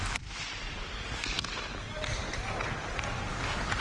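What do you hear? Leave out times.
Hockey skates carving and scraping on the ice, with air rushing over the helmet-mounted camera's microphone and sharp clacks of sticks and puck.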